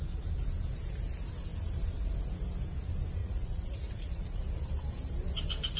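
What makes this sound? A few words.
animal call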